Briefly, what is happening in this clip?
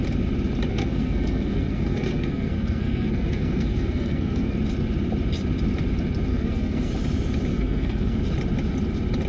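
A few knocks and rattles.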